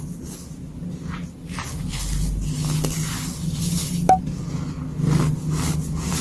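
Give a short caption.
Hands squeezing and crumbling a heap of baking soda with sprinkles: repeated crunchy squeaks and crackles with each squeeze.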